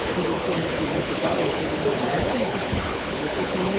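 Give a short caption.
Heavy rain falling steadily, a constant hiss, with faint voices of nearby spectators talking underneath.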